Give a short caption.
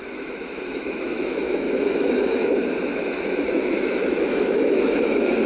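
Electric multiple unit passing close by.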